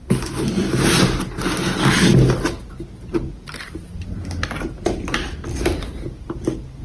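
Hands handling a plastic spring airsoft pistol and a chronograph: rustling for the first few seconds, loudest about two seconds in, then scattered light clicks.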